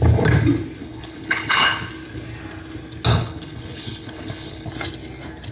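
Raw, drained rice frying in hot coconut oil and ghee in a heavy pot, sizzling lightly as a wooden spatula stirs and scrapes through the grains. A single sharp knock sounds about two and a half seconds in.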